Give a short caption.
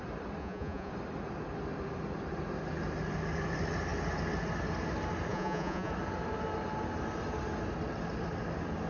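Alsthom diesel locomotive and its train running on the rails, with a steady engine drone.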